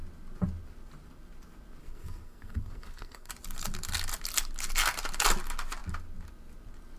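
Foil trading-card pack wrapper being torn open and crinkled, with light clicks of cards being handled. The crackly tearing starts about halfway through, is loudest about two-thirds in, then dies away.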